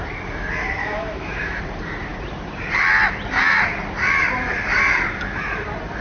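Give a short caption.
Crows cawing in short harsh calls.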